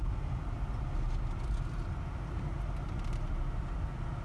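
Car moving slowly, heard from inside the cabin: a steady low engine and road rumble, with a bump right at the start.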